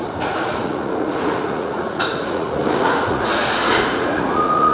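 Car assembly-line machinery as a robot fits a windshield: a steady hum of machinery, a sharp click about two seconds in, a short hiss of air a second or so later, and a steady high tone that starts near the end.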